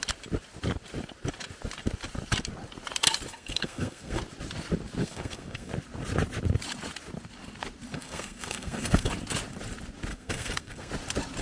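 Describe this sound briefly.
Footsteps crunching in deep snow and the rustle of nylon tent fabric and camping gear being handled, with scattered light knocks.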